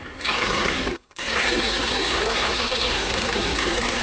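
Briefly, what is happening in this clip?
Excalibur scroll saw running with a number 7 reverse-tooth blade, cutting through a thick block of wood stood on end, a tougher cut.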